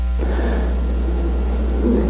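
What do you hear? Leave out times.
Steady low electrical mains hum with a faint hiss, carried through the sound system.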